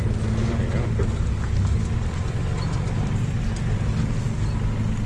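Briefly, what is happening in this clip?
Four-wheel-drive utes, a Nissan Navara among them, crawling at low revs up a rutted, rocky dirt track, with stones and gravel clicking and crunching under the tyres.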